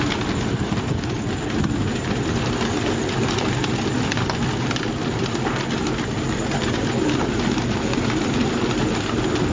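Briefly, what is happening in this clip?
A large flock of fancy domestic pigeons cooing all together in a dense, continuous murmur, with wings fluttering.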